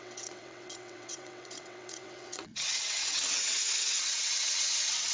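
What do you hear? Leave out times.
Cordless ratchet working an engine-mount bolt: a few short sharp clicks.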